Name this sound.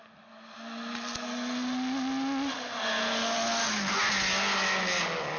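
race car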